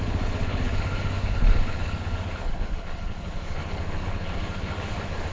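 Engine of a Kawasaki 4x4 utility vehicle (UTV) running at low revs, a steady rapid putter.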